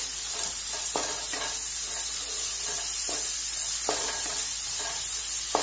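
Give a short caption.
Sliced onions and tomatoes sizzling steadily in hot oil in a non-stick kadai while being sautéed down, with a wooden spatula scraping and knocking irregularly against the pan as they are stirred.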